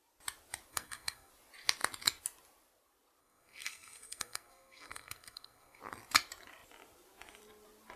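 Small whittling knife cutting into dry branch wood. First comes a quick series of sharp snapping cuts, then a short pause, then longer scraping paring cuts with one loud snap of a chip coming away about six seconds in.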